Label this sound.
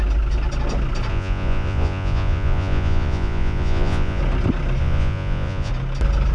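tractor engine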